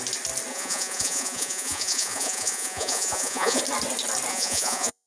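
Kitchen faucet running in a thin, steady stream into the sink. The sound cuts off abruptly about five seconds in.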